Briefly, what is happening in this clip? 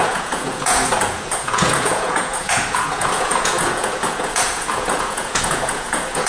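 Table tennis rally against a ball robot: sharp plastic clicks of celluloid balls bouncing on the table and being struck by a racket with Nittaku Kyohyo Pro 3 Turbo Blue rubber, hitting backspin balls fed by the machine.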